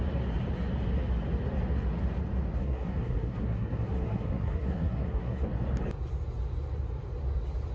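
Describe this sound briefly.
Tohoku Shinkansen train running at about 300 km/h, heard from inside the cabin: a loud, steady low rumble and rush of wheels and air.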